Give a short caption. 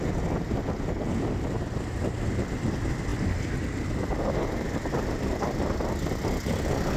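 Wind rushing over the microphone with steady road and engine noise from a moving vehicle in traffic.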